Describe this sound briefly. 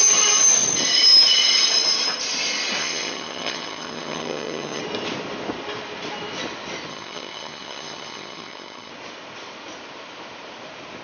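Wheels of a short freight train (a DE10 diesel locomotive, a container flat wagon and a Yo 8000 brake van) squealing high-pitched as it rolls slowly over the station tracks.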